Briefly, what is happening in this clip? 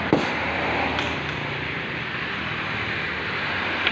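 Small hand hammer striking a steel chisel driven into stone. A few separate, heavier blows come first.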